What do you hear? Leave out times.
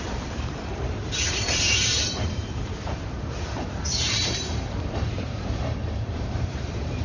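Freight train of open hopper cars and tank cars rolling past: a steady low rumble of steel wheels with fast clicking over the rail joints.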